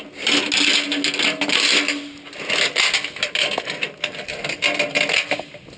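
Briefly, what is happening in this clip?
Irregular clattering and rustling noise.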